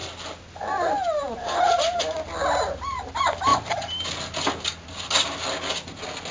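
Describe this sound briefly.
A litter of English bull terrier puppies whining, many short cries gliding up and down and overlapping one another.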